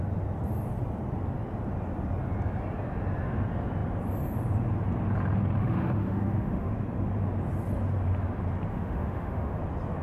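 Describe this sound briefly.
Distant city traffic, a steady low rumble.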